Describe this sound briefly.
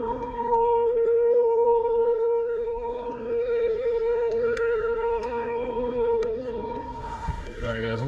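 A steady, unwavering tone with a row of overtones, like a held horn note, running all the way through: a fault on the recording that the angler calls insane.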